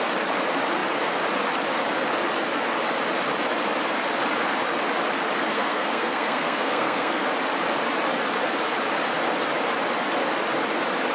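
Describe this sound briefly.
Mountain stream rushing over rocks through a small white-water rapid: a steady, unbroken rush of water.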